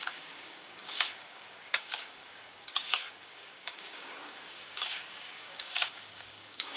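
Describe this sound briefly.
Metal spoon mixing whole chillies coated in mustard oil and ground spices for chilli pickle.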